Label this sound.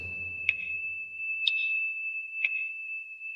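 ticking tone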